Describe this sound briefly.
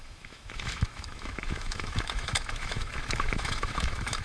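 Mountain bike riding fast over a rough dirt singletrack: tyres rumbling on the dirt, with the chain and frame rattling and knocking over bumps and roots, and wind on the microphone.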